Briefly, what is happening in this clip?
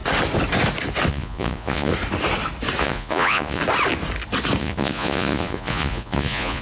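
Close-up handling sounds of household restocking: plastic bin liner rustling, plastic drink bottles set down on a wooden tabletop, and cardboard boxes placed into a metal-mesh drawer. These make a dense run of taps, knocks, scrapes and rustles with short squeaks.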